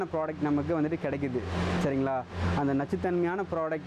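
A man talking in Tamil over a steady low hum.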